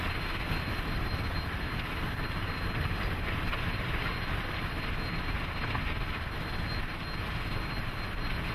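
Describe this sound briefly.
Union Pacific 844, a 4-8-4 Northern steam locomotive, running past at speed: a steady, even rushing noise of exhaust and running gear, without separate exhaust beats.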